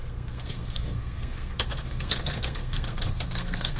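Irregular light clicks and taps, bunching together from about two seconds in, over a steady low room hum.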